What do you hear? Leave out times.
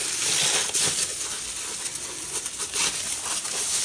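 A long, soap-soaked kitchen sponge squeezed and kneaded by hand in a sink of dish-soap foam: irregular wet squelches and the fizzing crackle of the foam, some squeezes louder than others.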